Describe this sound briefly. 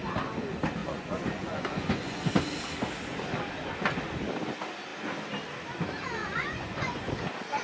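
Steam-hauled heritage train coaches running slowly into a station: wheels clattering over the rails.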